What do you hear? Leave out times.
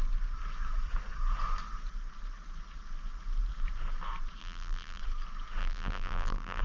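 Wind rumbling on the microphone over open-air lakeside ambience, with a few faint clicks.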